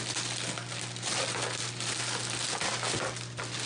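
Clear plastic packaging bag crinkling and rustling as it is handled and pulled open by hand, with irregular sharper crackles, the loudest near three seconds in.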